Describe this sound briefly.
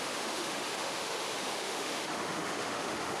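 Steady rush of fast-flowing hot-spring water, with a stream running over rocks.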